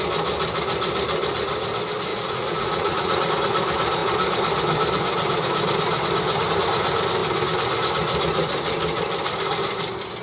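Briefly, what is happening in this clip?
Electric sewing machine running at a steady fast stitch, sewing a seam through heavy sling-chair fabric.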